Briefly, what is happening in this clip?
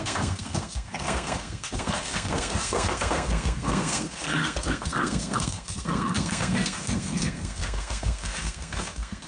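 Seven-week-old puppies playing rough together: short yips and whimpers over a busy clatter of claws skittering on the hard floor and bags being tugged and rustled.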